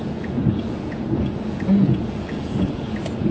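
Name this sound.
turn signal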